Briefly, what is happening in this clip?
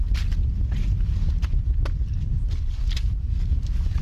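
Heavy, steady low rumble of wind buffeting the microphone, with scattered short clicks and crunches of boots on loose beach cobbles as a log is carried over the stones.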